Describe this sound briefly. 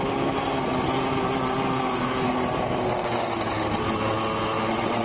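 Yamaha 100J two-stroke single-cylinder kart engine on an Arrow racing kart at speed, its pitch dropping and climbing again several times as the kart slows for corners and accelerates out onto the straights.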